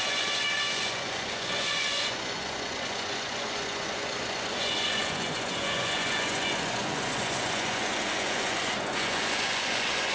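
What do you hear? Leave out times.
Sawmill saws cutting through a log, with conveyor machinery running: a loud, dense sawing hiss with a high, steady whine that comes and goes several times.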